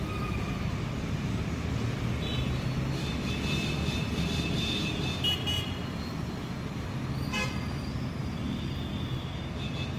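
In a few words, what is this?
road traffic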